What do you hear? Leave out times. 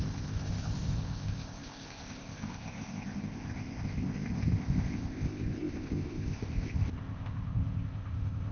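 Fountain jets splashing into a shallow stone pool, a steady hiss of falling water, with city traffic running underneath and vehicle engines rising and falling in pitch as they pass.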